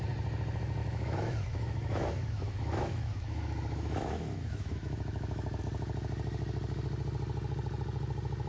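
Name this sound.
motorcycle engine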